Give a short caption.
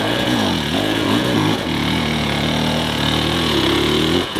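Enduro dirt bike engines revving hard under load on steep, rough climbs, the pitch rising and falling over and over as the riders work the throttle.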